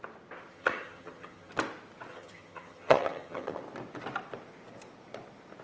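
Irregular metallic clicks and taps from a hex screwdriver working the fittings on the convertible-top hydraulic lines, with a sharper knock about three seconds in.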